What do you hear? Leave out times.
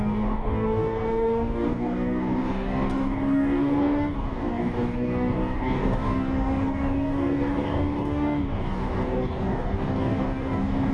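Honda Integra Type R DC2's swapped-in K20 2.0-litre four-cylinder engine, heard from inside the cabin, pulling hard on track: its note climbs slowly under throttle and changes pitch abruptly several times at gear changes.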